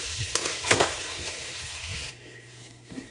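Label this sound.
pool water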